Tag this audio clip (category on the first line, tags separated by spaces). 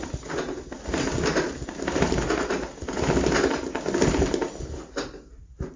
Sound effects > Objects / House appliances
wet wring Phone-recording drench foley mop spin bucket